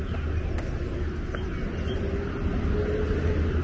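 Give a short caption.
City street ambience: a steady low rumble of traffic, with a faint hum that drifts slowly in pitch and a few light clicks.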